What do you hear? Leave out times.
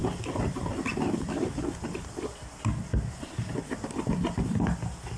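Wire whisk beating a thin wheat-flour cake batter in a bowl: quick, irregular wet squelching and slapping.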